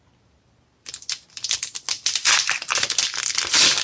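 Pokémon Burning Shadows foil booster pack being torn open and crinkled by hand, starting about a second in with dense crackling rustles as the wrapper is pulled apart.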